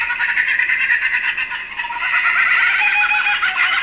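Recorded giant kingfisher call played through a small sound-book speaker: a long run of rapid, repeated notes.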